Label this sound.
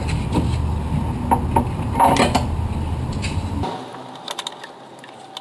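hand tools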